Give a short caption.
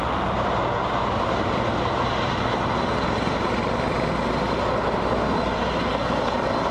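Erickson S-64 Air-Crane helicopter hovering low over water, its twin turbine engines and main rotor running steadily with a faint high turbine whine, while it draws water into its tank through its snorkel.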